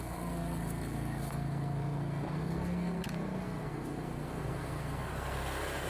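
Small motor scooter engine running close by, its pitch rising a little between two and three seconds in and then settling lower.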